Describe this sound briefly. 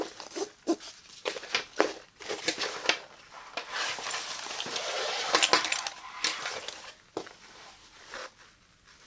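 Hands handling a fabric laptop backpack: the cloth and padded straps rustle and swish.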